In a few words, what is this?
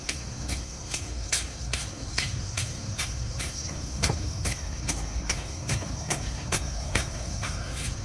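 hoe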